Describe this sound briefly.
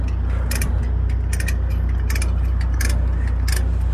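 Ratchet chain load binder being cranked to tension a securing chain.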